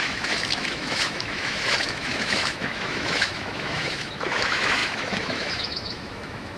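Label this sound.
water splashing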